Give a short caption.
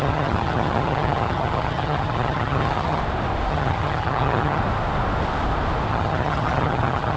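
Car driving along at steady speed: an even rumble of tyres and engine, strongest in the low end.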